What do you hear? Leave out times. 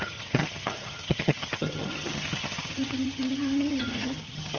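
Sliced garlic and shallots sizzling in hot oil in a wok, stirred and pressed with a metal spatula that scrapes and taps against the pan.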